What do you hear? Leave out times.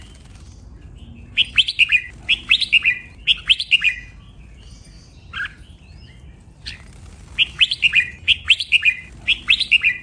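Red-whiskered bulbul singing.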